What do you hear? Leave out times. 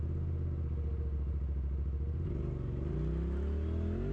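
Side-by-side UTV engine idling steadily.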